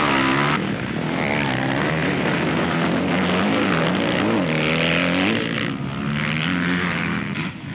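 Motocross bike engines revving hard, their pitch climbing and dropping again and again as the riders race and shift on the dirt track. The sound changes abruptly about half a second in.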